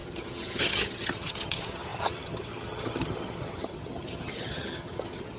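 Chihuahua puppies scuffling and rustling among plush toys on a blanket, with a cluster of light jingling clicks about half a second in.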